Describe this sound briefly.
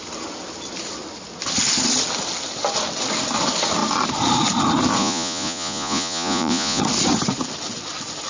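Rustling and scuffing in dry grass as someone moves and handles things beside the stopped excavator.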